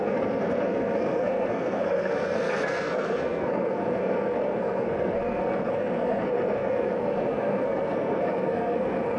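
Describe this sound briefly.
Steady, loud rushing noise of wind and road while riding along a highway shoulder.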